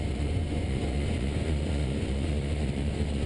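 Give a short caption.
Vehicle driving across a dirt dry lake bed: a steady low engine drone with rumbling road noise, holding an even pace throughout.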